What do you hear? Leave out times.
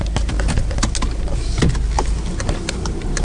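A motor vehicle running close by on the street.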